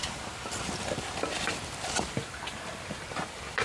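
Coconut-shell ladle stirring yam leaves in a clay pot over a wood fire: faint stirring sounds with scattered light clicks and crackles, and one sharper click near the end.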